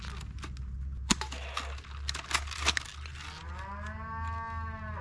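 A toy sniper blaster being fired at tabletop targets: a few sharp cracks over a steady low hum. Starting about three and a half seconds in, a long pitched call rises and then falls over about a second and a half.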